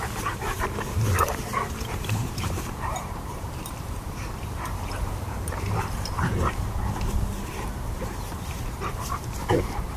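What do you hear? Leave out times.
Two Greater Swiss Mountain Dogs play-wrestling.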